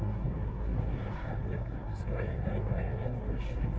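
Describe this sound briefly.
Heavy truck's diesel engine running steadily under the cab at cruising speed, a constant low drone with road noise.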